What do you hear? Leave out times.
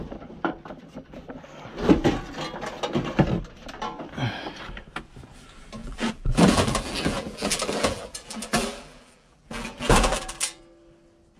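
Knocks, scrapes and rattles of sheet metal as the electric heat-strip assembly is worked loose and pulled out of an old 1984 Trane air handler.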